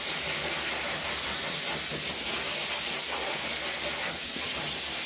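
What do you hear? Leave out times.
High-velocity dog grooming dryer blowing air out of its hose into a wet curly coat: a steady hiss.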